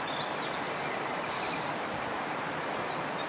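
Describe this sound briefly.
Birds giving short, harsh, cawing calls over a steady outdoor hiss. A few calls come early.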